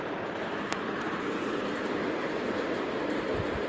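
Steady background noise with no speech, and a single sharp click about a second in.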